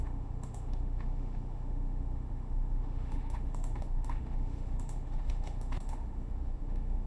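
Computer keyboard keys clicking in short irregular clusters, the shortcut keystrokes of someone working in 3D software, over a steady low hum.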